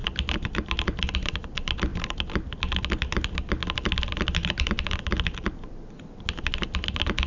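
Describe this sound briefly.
Fast, continuous typing on a Mode65 custom mechanical keyboard with a black POM plate, lubed Creampaca switches and GMK keycaps: a dense stream of key clacks.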